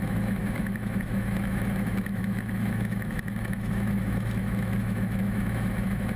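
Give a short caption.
John Deere D140 lawn tractor's engine running steadily under load while its front-mounted snowblower throws snow out of the chute.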